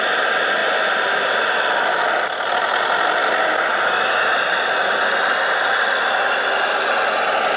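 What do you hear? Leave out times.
Sound module of a scale RC Volvo L250G wheel loader playing a diesel engine running steadily through a small speaker while the loader scoops and carries soil.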